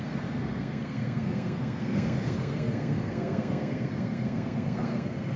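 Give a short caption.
Steady low room hum in a buffet hall.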